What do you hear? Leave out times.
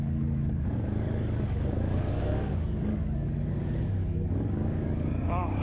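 A Can-Am utility ATV's engine running hard under race throttle over a rough trail, its revs rising and falling constantly as the rider accelerates, backs off and takes the turns.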